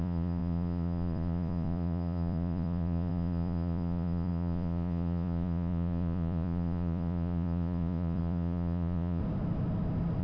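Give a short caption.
Helicopter in flight heard from on board: a steady, loud drone of turbine engine and rotor, a low rumble with a few thin whining tones held over it.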